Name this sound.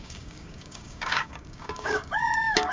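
rooster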